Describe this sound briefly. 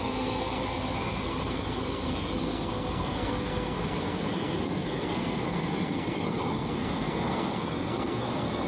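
A freight train of tank wagons starts off and rolls slowly past, its wheels clattering and grinding on the rails without a break.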